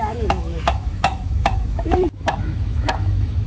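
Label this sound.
chopping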